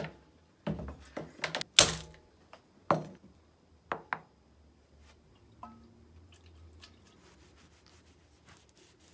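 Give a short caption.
Workshop handling sounds.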